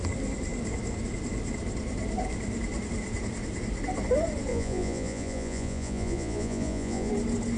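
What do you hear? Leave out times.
Cotton swab scrubbing across the back of a graphics card's circuit board: a light, steady rubbing and scratching.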